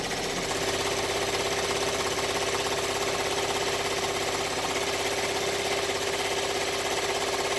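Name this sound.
embroidery machine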